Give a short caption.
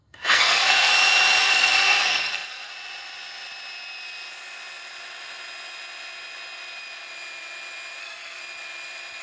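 A 900-watt electric drill boring into a wooden plank with a flat spade bit. The motor whine starts loud as the bit bites into the wood.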